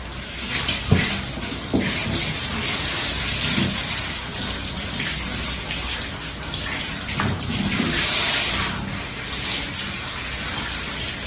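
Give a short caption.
Water spraying from a handheld shower head onto a dog's coat and the shower floor.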